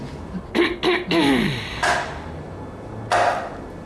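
A person's wordless vocal sounds: two short grunts about a second in, then a longer groan that falls in pitch. A short noisy burst follows, and a sharp hit-like noise comes at the very end.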